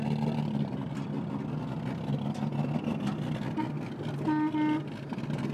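1951 International's engine with a three-quarter race cam running under load as the truck is driven, heard from inside the cab as a steady low drone with rattling. A short flat-pitched toot sounds about four and a half seconds in.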